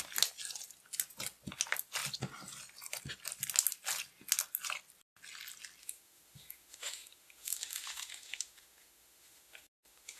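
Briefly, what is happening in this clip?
Clear slime with eyeshadow powder mixed in, kneaded, squeezed and folded by hand, giving irregular sticky crackling and popping clicks.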